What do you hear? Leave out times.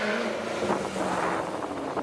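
Chevrolet C6 Corvette's V8 exhaust accelerating hard past, starting loud all at once.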